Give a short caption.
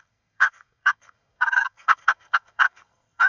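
Primos Bombshell push-pull turkey call giving hen-turkey clucks.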